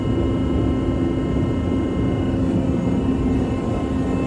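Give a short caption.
Steady machinery drone with a constant low hum and a few fainter higher hum tones, unchanging throughout.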